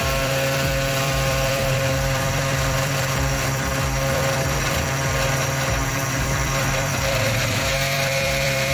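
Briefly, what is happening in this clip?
3018 desktop CNC router milling a wooden block.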